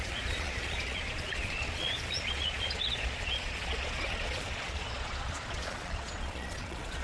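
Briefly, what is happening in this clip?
Shallow stream running over stones, a steady rushing and babbling of water.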